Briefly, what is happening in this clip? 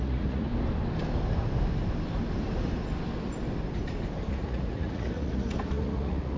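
Steady low rumble of wind and road noise picked up by a microphone on a bicycle riding down a city street.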